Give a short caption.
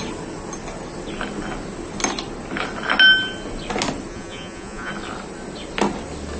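Ice cubes clinking as they are lifted from a bowl and dropped into a tall beer glass: a few scattered clicks.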